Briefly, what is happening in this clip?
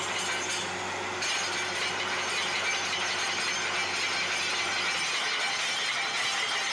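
Truck-mounted borewell drilling rig running loud and steady.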